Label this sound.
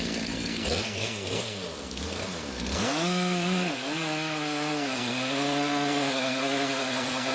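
chainsaw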